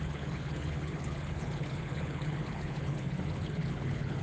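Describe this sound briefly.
Water pouring from three pipe outlets and splashing steadily into a koi pond, with a steady low hum underneath.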